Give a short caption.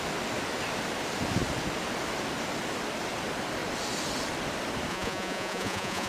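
Fast-flowing river water rushing steadily, with gusts of wind buffeting the microphone now and then.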